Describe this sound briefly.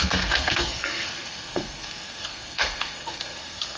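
Typing on a computer keyboard in three quick runs of keystrokes.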